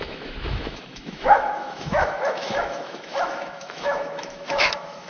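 Blood-tracking dog barking in a steady series, a little under two barks a second, starting about one and a half seconds in.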